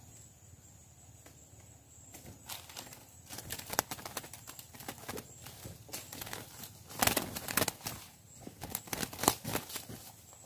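A wild chopi blackbird flapping its wings and scrabbling against the bars of a bamboo bird-trap cage: irregular rustles and clicks that thicken about two seconds in and are loudest around seven and nine seconds.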